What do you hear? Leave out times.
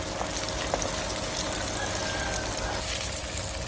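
Batter-coated salmon belly strips deep-frying in hot oil in a pan: a steady sizzle full of small crackles and pops.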